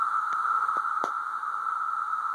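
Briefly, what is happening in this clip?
A swarm of cicadas calling together in one dense chorus: a steady, unbroken high-pitched whine that holds one pitch throughout.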